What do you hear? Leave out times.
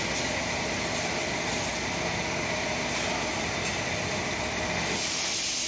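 High-pressure water jet hissing against a motorcycle's wheel and bodywork, over the steady hum of the washer's motor pump.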